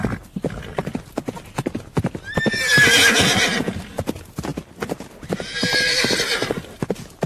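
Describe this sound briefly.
Horse hooves clopping in a quick, even gallop.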